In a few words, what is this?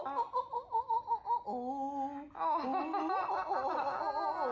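laughter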